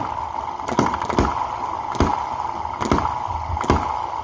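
Tiny four-stroke petrol model engine running slowly. It gives a sharp pop roughly once a second, at slightly uneven spacing, over a faint steady hum.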